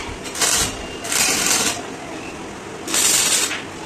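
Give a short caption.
Stick (arc) welding on steel sheet and angle iron: the electrode's arc crackles and sputters in about ten short bursts, each a short weld with brief pauses between.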